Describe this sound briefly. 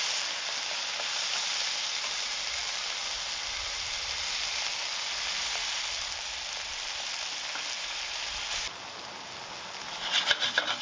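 Minced beef and tomato sauce sizzling steadily in a frying pan on a gas burner. A wooden spoon stirs and scrapes through it, with a few short clattering knocks against the pan.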